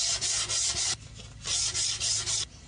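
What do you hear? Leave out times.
Small hand plane shaving an ebony violin fingerboard in repeated scraping strokes: a few short strokes first.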